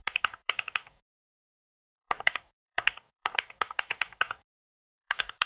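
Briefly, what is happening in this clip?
Typing on a mechanical keyboard: quick runs of keystroke clicks in bursts, broken by brief pauses.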